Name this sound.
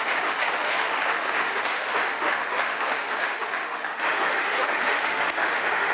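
applause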